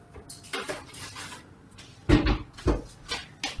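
A metal baking tray being drawn out of an oven, with a scraping stretch in the first half. Several knocks and thuds follow in the second half as the tray and oven are handled.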